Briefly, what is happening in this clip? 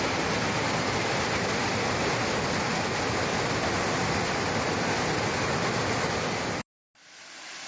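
Rushing water of a rocky stream and a small waterfall spilling over stone ledges: a steady, even rush.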